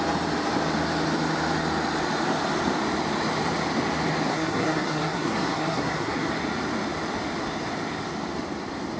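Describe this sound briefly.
Sprinter diesel multiple unit passing slowly through a station: its diesel engines run with a steady hum and a high whine over the noise of wheels on the rails.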